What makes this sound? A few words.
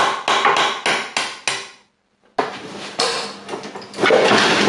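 wheelchair parts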